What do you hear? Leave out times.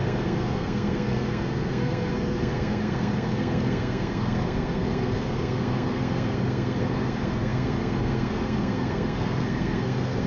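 Neoplan N 4411 Centroliner midibus's diesel engine and Voith automatic drivetrain running at a steady pitch, heard on board during a ride, with road noise beneath.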